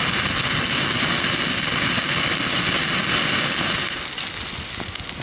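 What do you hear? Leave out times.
A beef burger patty sizzling on a hot stone slab over a crackling wood fire. It opens with a few sharp crunchy clicks.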